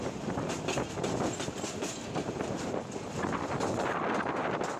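Heritage passenger train's coaches running along the track, heard from a coach window: a steady rattle and clatter of wheels on the rails.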